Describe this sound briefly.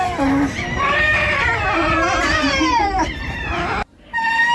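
Red foxes, a red one and a silver-black one, whining at each other in a string of high, wavering calls.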